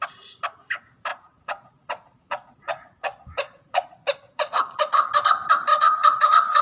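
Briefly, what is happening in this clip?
Chukar partridge calling.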